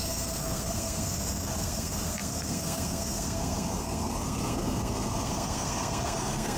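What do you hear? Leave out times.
Street traffic noise with cars going by.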